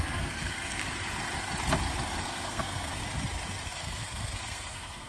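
Jeep Wrangler engine idling steadily under its open hood, growing fainter near the end.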